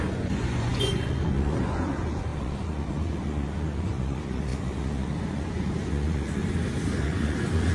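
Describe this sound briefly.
Steady rumble of city road traffic.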